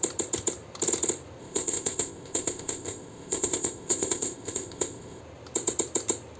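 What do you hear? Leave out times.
Fast typing on a low-profile computer keyboard.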